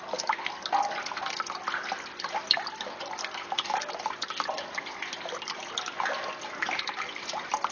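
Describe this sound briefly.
Water dripping and trickling in many small irregular drops, over a faint low steady hum.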